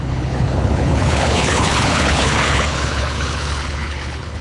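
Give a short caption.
Wet dirt-road ambience: a vehicle passes by, tyres hissing on the wet surface.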